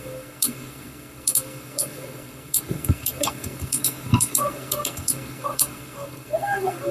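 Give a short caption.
Computer mouse clicking at irregular intervals, single clicks and quick pairs, over a faint low steady hum.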